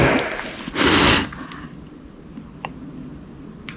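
A short breathy sigh about a second in, then a few faint clicks and taps from handling a small cardboard box.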